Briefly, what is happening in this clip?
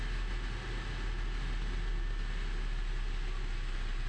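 Steady road ride noise: low wind rumble on the microphone mixed with engine and tyre noise from riding in heavy city traffic close behind a container truck.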